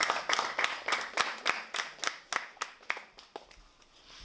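A small group clapping: quick, uneven claps that thin out and stop about three and a half seconds in.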